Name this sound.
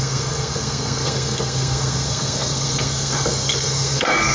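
brake parts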